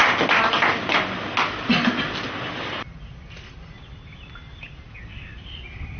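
A small group clapping, which stops abruptly about two and a half seconds in; after that, birds chirping faintly.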